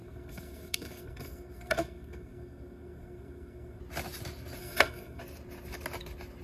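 Scattered light clicks and taps of foil card packs being handled and shuffled in a cardboard box, with a few sharper clicks about one and a half seconds in and around four and a half seconds in, over a faint steady hum.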